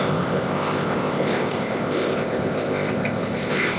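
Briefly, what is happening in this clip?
A wooden handle scratching and rubbing over a pig's bristly hide: faint, irregular rasping strokes.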